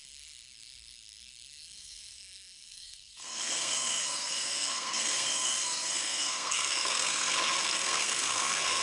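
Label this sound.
grinder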